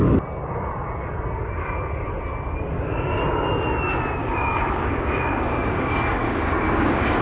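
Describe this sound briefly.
Fighter jet engine on a low landing approach, a loud steady rush with a high whine over it and a slow wavering of tone as the jet passes.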